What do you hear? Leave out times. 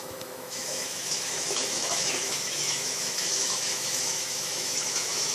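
Bathroom tap running in a steady stream onto hands being washed in the sink.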